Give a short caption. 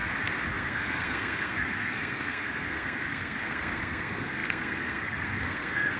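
Wind blowing over an outdoor nest-cam microphone high in a pine tree.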